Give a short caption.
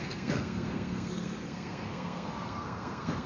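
Expressway traffic passing at high speed, seen from above.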